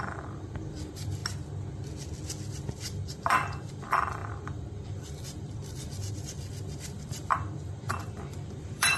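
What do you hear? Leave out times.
Kitchen knife cutting through a half-ripe mango held in the hand.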